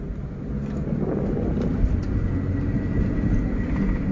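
Traffic and driving noise: a steady low rumble of engines and tyres on the road, growing louder about a second in. A faint steady high whine comes in about halfway through.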